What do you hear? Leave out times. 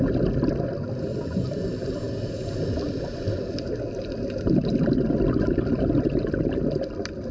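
Scuba regulator breathing heard underwater.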